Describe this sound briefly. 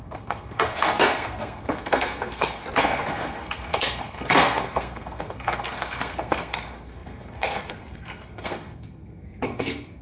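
A cardboard box of toy cars being pried and torn open by hand: irregular crackling, scraping and tearing.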